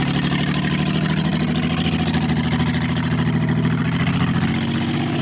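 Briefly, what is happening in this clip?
Minivan engine running at a steady pitch as the van drives past close by over a dirt yard.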